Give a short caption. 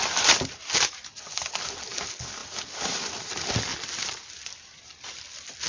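Clear plastic packing wrap crinkling and rustling in irregular bursts as it is handled and pulled off a wrapped item from a packed box.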